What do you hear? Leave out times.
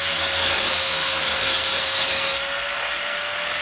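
Grinder with a grinding wheel grinding metal.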